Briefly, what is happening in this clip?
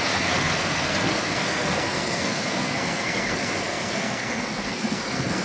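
Repaired model steam locomotive and its train running on metal track: a steady motor whir with wheels rumbling on the rails.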